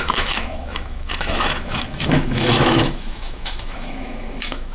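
Handling noise as a laptop motherboard is turned over on a desk and multimeter probes are set on it: irregular rubbing and scraping with light clicks, and one sharper click near the end.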